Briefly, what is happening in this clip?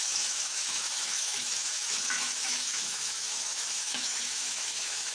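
Chopped tomatoes sizzling in hot oil in a clay pot, just tipped onto spluttered mustard-seed tempering and stirred with a steel ladle. A steady high hiss runs throughout, with a few light scrapes of the ladle.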